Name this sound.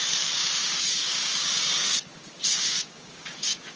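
spray gun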